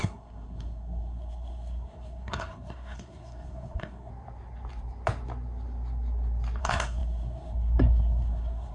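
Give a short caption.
Hard plastic toy fruit pieces being handled and set down on a surface: scattered clicks and taps of plastic, a few short scrapes, and low handling rumble now and then.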